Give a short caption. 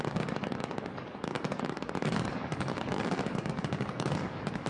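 Aerial fireworks barrage: shell bursts going off in rapid, overlapping succession, a dense continuous run of bangs and crackle with no pause.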